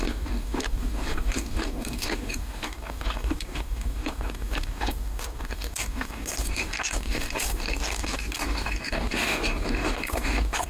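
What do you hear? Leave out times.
Close-miked chewing of soft bread and sausage, with many small wet mouth clicks and crackles.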